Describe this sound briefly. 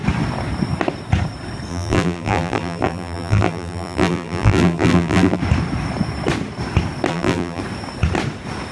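Aerial fireworks at close range: shells bursting in many sharp reports over a rumbling, crackling background.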